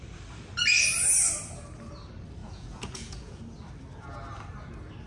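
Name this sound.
monkey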